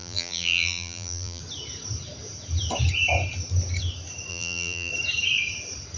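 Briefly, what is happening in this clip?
Birds calling over and over with short, falling chirps over a steady, high insect drone. Now and then comes a scrape or a sharp knock from a knife scraping rotten wood out of a cavity in a durian trunk.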